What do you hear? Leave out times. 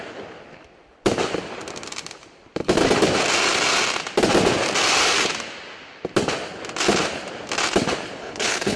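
Klasek Pyromaster 66-shot, 20 mm consumer firework cake firing.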